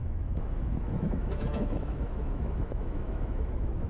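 Toyota off-road vehicle driving on a desert road, heard from inside the cabin: a loud, steady low rumble of engine and road noise, with a few rattles from the body about one and a half seconds in.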